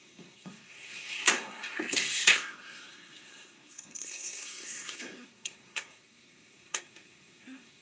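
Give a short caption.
Plastic toy parts of a homemade Rube Goldberg machine running.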